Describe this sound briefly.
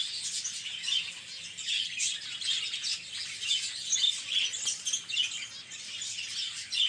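Small cage birds, white Java sparrows among them, chirping continuously: many short, high calls overlapping one another.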